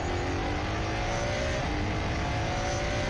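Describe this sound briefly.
The 5.0-litre Ford V8 of an S5000 open-wheel race car, heard from the cockpit.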